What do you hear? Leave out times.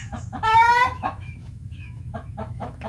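Chickens clucking.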